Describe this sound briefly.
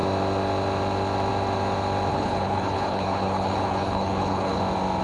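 Motorcycle engine running at a steady cruising speed, its hum drifting slightly in pitch as the speed changes, over a steady hiss of wind and road.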